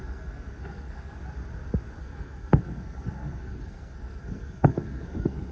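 Aerial firework shells bursting: sharp distant bangs, the loudest about three seconds in and another near five seconds, followed by a few smaller pops, over a steady low rumble.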